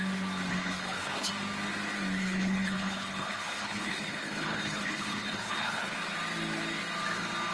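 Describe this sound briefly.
Hoover Junior 119 upright vacuum cleaner running while pushed across carpet, its brush roller turning on freshly refurbished roller bearings: a steady motor hum that shifts a little in pitch and strength as it moves.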